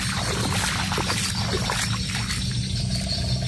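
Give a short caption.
Outdoor wet-forest ambience: insects buzzing, water trickling and a steady low hum, with scattered clicks and a couple of short animal calls.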